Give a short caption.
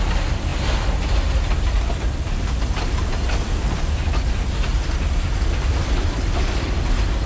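Railway cars rolling past on the track: a steady rumble with the clatter of wheels over the rails.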